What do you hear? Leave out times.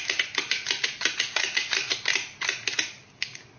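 Two small plastic-encased ball candies clicked against each other in quick succession.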